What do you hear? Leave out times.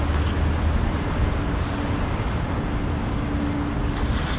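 Street traffic noise.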